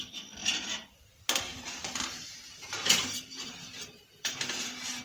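Metal pizza pan being slid into an oven and onto its wire rack: a few sudden scrapes and knocks of metal on metal.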